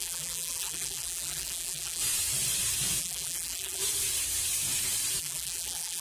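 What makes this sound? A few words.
hiss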